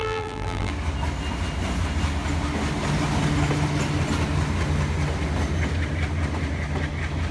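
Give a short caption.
Indian Railways diesel locomotive passing, its engine drone low and steady.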